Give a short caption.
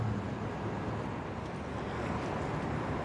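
Steady city traffic noise from cars driving on rain-wet streets.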